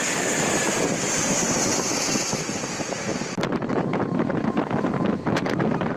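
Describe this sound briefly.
Large jet airliners, among them a four-engine Boeing 747, passing low overhead on final approach: engines running with a steady loud rush and a high whine.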